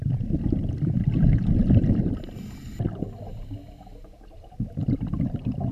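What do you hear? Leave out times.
Scuba diver breathing through a regulator underwater.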